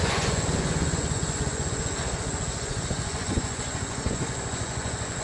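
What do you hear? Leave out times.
The 12 HP engine of a homebuilt bandsaw mill running at a steady high speed with the band blade turning.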